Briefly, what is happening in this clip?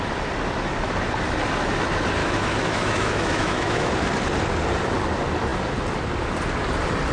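Street traffic noise, with a motor vehicle passing close.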